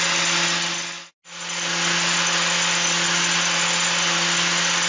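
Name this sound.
angle grinder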